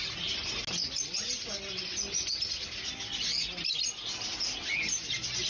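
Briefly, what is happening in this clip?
Many caged small birds, white zebra finches and cockatiels, chirping and tweeting in a dense, continuous chorus of short, high chirps.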